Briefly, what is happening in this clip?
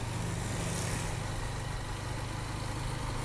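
Motorcycle engine running as the bike rides along a rough dirt road, its low note steady with a few shifts in pitch.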